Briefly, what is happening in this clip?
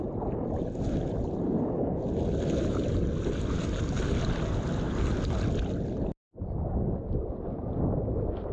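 Surf water rushing and wind buffeting on a GoPro's microphone, loud and steady.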